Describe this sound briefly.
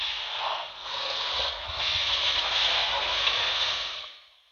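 Water from a garden hose spray nozzle splashing onto squash blossoms in a plastic bowl.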